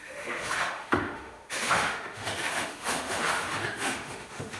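Steel masonry trowels scraping and chipping at old cement on a floor, in a run of rough strokes about two a second.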